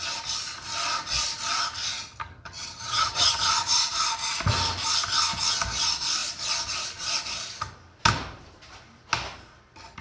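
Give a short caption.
Coarse 250-grit Diamond Matrix stone on a guided clamp sharpener rasping along the steel edge of a vintage Wusthof chef's knife in rapid repeated strokes.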